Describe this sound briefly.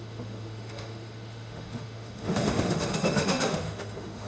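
A demolition excavator's diesel engine runs with a steady low hum.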